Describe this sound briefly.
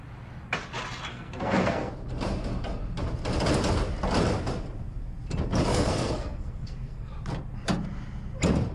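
Metal wire shelving racks clattering and scraping as they are handled and dropped, in irregular bursts, over a steady low hum.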